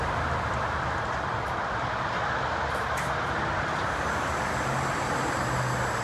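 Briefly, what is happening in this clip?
Two-post vehicle lift lowering a car.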